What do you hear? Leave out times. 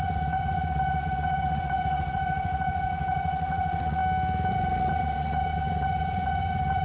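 A level-crossing warning signal sounds one steady tone over a low rumble of waiting traffic.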